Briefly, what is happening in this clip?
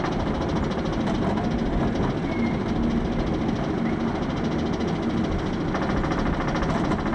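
Chain lift hauling a Bolliger & Mabillard inverted roller coaster train up its lift hill: a steady, loud mechanical rattle with a rapid clatter of ticks that runs without a break.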